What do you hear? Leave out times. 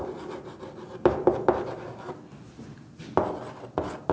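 Chalk scratching and tapping on a chalkboard as a word is written out in short, uneven strokes.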